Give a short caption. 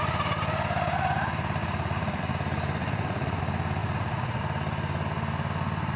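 Merry Tiller's small gas engine running steadily under load as its tines churn through garden soil.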